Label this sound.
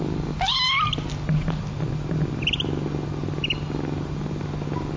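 duckling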